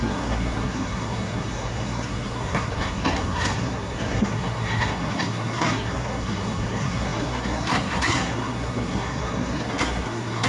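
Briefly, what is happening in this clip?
Diesel engines of Komatsu mini excavators running steadily as they dig, with scattered sharp knocks and clanks from the bucket working the earth and stones.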